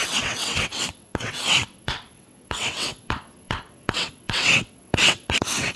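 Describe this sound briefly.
Chalk writing on a blackboard: runs of short scratchy strokes broken by brief pauses, with sharp taps where the chalk meets the board.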